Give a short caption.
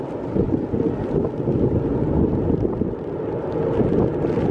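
Rain pattering on an umbrella over the distant roar of a jet airliner landing on a wet runway.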